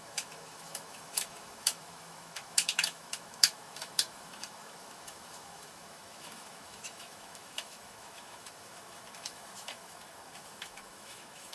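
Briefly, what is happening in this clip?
Short, sharp, irregular plastic clicks and ticks as wires and terminal pins are handled and pushed back into a Fiat Albea engine ECU harness connector housing.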